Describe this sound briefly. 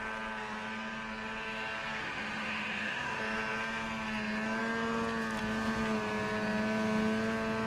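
Snowmobile engine pulling up a steep snowy hill.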